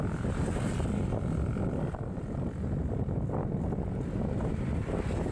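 Wind blowing across a phone's microphone as it is carried on a moving bicycle: a steady, loud low rumble with no break.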